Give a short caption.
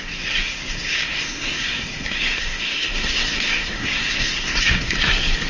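Mountain bike ridden over a leaf-covered dirt trail: the freewheel and drivetrain ratcheting and rattling.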